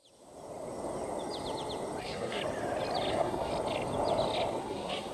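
Birds chirping in short, quick calls over a steady low rushing noise, fading in from silence at the start.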